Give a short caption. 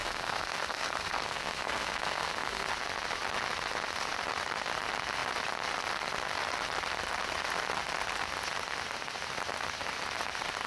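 Steady rain falling, a dense patter of many small drop impacts that holds at an even level throughout.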